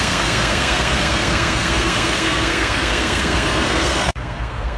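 Steady hiss of rain and tyres on a wet road, with a low rumble under it. It cuts off abruptly a little over four seconds in, leaving a quieter low rumble.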